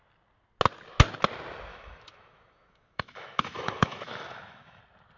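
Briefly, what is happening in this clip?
Shotguns firing repeatedly from several guns along the line, sharp reports near and far, each trailing a long rolling echo.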